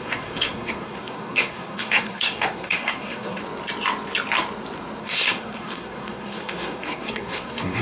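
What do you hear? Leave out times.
Close-miked eating sounds: a spoon and chopsticks clicking against bowls many times, chewing, and several longer noisy slurps of rice noodles.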